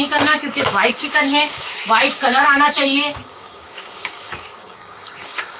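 Chicken and onion-cashew paste sizzling in oil in a kadai while being stirred with a plastic spatula: a steady high hiss with a few soft knocks of the spatula. A woman's voice is over it for the first half.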